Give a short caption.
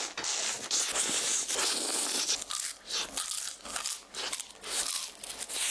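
Close-miked biting and chewing of an ice cream in a crisp wafer cone, the cone crunching in many quick, irregular crackles.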